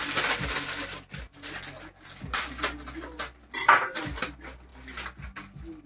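A small plastic sachet being handled, crinkled and torn open by hand, with a louder rustle about half a second in and a brief sharp noise about three and a half seconds in.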